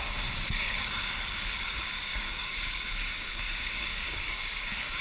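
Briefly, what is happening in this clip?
Steady rush of a wakeboard planing across lake water and throwing spray, mixed with wind buffeting a helmet-mounted camera's microphone.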